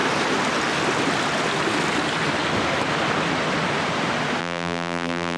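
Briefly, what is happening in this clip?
Steady rush of a rocky jungle stream pouring over boulders and small cascades.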